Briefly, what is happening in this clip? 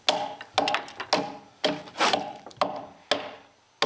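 A small joint axe chopping into a round log to cut a notch.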